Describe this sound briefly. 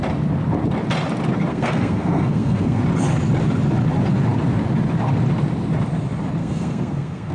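Open-top double-deck Stockport Corporation Tramways electric tram running past on its track: a steady low rumble with scattered sharp clicks of the wheels on the rails.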